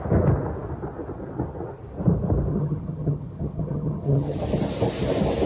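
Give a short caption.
Thunder rumbling in a rainstorm.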